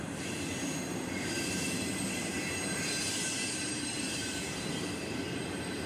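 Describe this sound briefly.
Double-stack intermodal freight cars rolling past: a steady rumble of steel wheels on rail.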